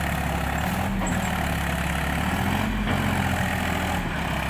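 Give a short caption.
Mahindra 275 DI tractor's three-cylinder diesel engine running under load while it pulls a loaded sand trolley through river water. The revs rise and fall several times.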